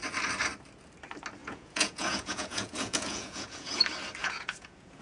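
Twist drill bit boring into a wooden tool handle: a scratchy cutting and rubbing sound with small clicks, coming in two spells with a short pause about half a second in.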